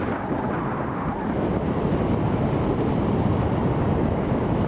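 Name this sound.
wind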